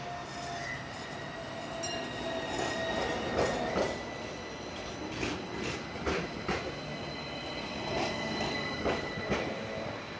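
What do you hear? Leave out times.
An Athens tram passing close by, its wheels squealing in steady high whines over a run of sharp clicks from the rails.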